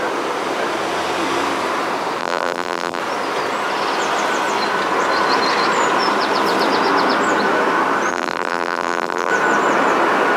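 Jet engines of an Aer Lingus Airbus A330 on final approach with gear down: a steady rushing jet noise with a faint hum in it, slowly growing louder as the airliner nears. Small birds chirp in quick series through the middle.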